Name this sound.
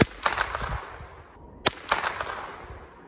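rifle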